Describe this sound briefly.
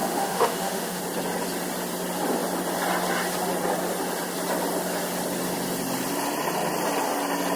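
Pressure washer running: a steady motor and pump hum under the hiss of water spray.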